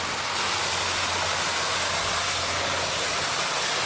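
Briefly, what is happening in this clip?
Water pouring over a pond's overflow spillway: a loud, steady rushing with a low, even rumble underneath.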